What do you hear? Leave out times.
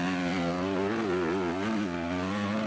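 Enduro dirt bike engine revving, its pitch rising and falling again and again as the throttle is worked.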